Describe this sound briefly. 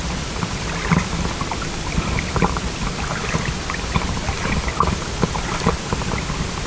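Small lake waves lapping and splashing against a camera at the water's surface, with scattered little slaps over a low rumble.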